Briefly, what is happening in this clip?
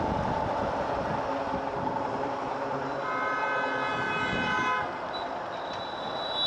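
Road traffic heard from a moving motorcycle: a steady rush of wind and traffic noise.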